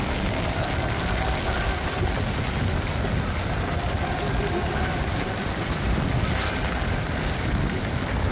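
Typhoon wind and rain: gusts buffeting the microphone as an uneven low rumble over a steady hiss of rain.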